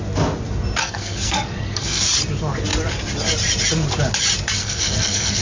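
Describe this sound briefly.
Metal spatula scraping and tapping on a hot jianbing griddle, in several scraping strokes, with a light sizzle as the crepe is worked and loosened for folding.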